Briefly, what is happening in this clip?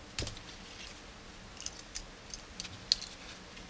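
Automatic wire stripper being worked on a thin wire: faint clicks and snaps of its jaws and spring.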